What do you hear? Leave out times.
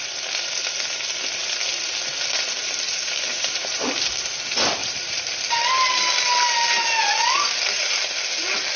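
Chopped onions and green chillies sizzling in hot oil and ghee in a steel pressure cooker, stirred with a steel spoon that now and then clicks and scrapes against the pot.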